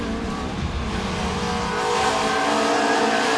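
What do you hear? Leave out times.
WTCC touring race cars running on track in qualifying, engine pitch rising and falling through gear changes as cars pass.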